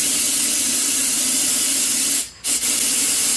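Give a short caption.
Compressed air hissing from an air hose in two long, steady blasts.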